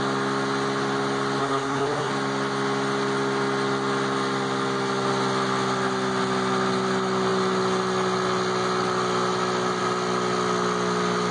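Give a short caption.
50cc youth ATV engine revved hard in a stationary burnout, its chained-down rear tire spinning on wet, chain-lubed pavement. The engine pitch sags a little.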